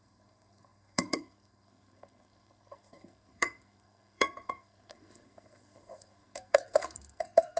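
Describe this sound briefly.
Metal can knocked and tapped against the rim of a ceramic bowl as canned oden is shaken out into it.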